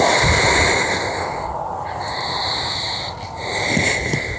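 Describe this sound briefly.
Breathing close to the microphone.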